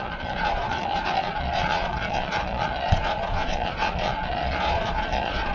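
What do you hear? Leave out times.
Roulette ball rolling around the track of a spinning wooden roulette wheel: a steady rolling whir with a faint regular ripple.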